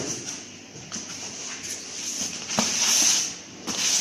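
Foam-packed ECG machine being lifted out of its box and set on a desk: foam packing blocks rubbing and rustling, with a couple of light knocks, about a second in and near three seconds.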